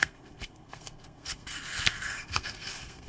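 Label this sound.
book page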